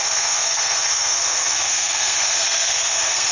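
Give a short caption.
Large vertical band saw running and cutting lengthwise through a log.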